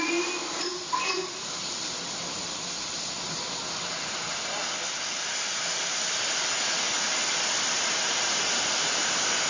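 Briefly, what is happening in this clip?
Steam locomotive 46521, an LMS Ivatt Class 2MT 2-6-0, standing at a platform and hissing steam loudly and steadily.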